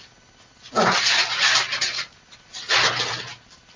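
Parchment paper sheets rustling in two short, faint bursts as they are handled and laid over a shirt on a heat press.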